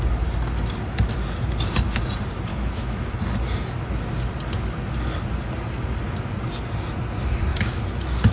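Plastic parts of a Transformers Studio Series 65 Blitzwing figure being handled and shifted during transformation: soft rubbing with a few faint, scattered clicks.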